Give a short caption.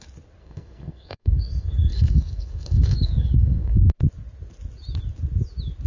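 Outdoor ambience.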